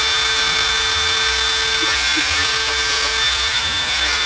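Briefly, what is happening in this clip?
A handheld power tool running continuously at a steady speed: a constant motor hum with a scraping hiss over it, as it works against the engine.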